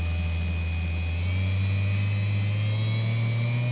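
Small 12-volt 555-size DC motor running on an LM317-based speed controller, a steady hum with a thin high whine. The pitch steps up about one and a half seconds in and rises again near the end as the motor speeds up.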